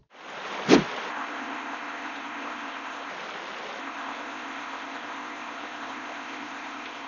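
Steady rush of a river running over rapids, with a single loud thump about half a second in; the water starts to fade near the end.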